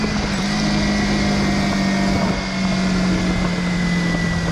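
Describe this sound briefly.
Motorcycle engine running under the rider at a steady cruise.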